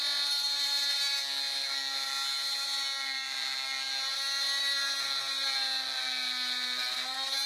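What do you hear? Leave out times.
Oscillating multi-tool running steadily with a buzzing whine as its blade cuts through PVC central-vacuum pipe. Its pitch dips a few times as the blade bears into the plastic and loads the motor.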